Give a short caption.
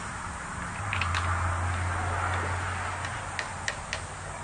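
Light metallic clicks and taps of a metal workpiece being handled, turned and seated back into the jaws of a machine vise, scattered irregularly over a steady low hum.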